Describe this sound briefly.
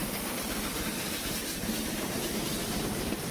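Robert Dollar #3, a 2-6-2 steam tank locomotive, approaching and passing with its train of passenger cars.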